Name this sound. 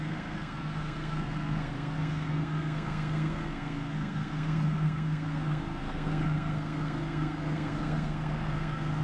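boat motor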